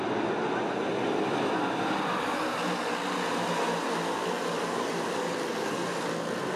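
A pack of dirt-track modified race cars running at racing speed, their V8 engines blending into one loud, steady drone of many engines at once.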